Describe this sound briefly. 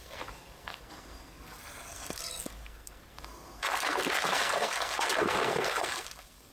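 Hooked cutbow trout thrashing at the water's surface, splashing in several bursts.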